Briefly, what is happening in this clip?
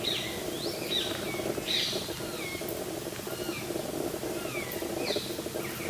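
Wild animal calls.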